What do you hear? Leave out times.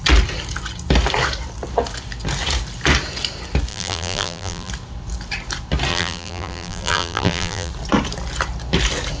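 Glossy clear slime full of tiny beads being kneaded and pressed by hand.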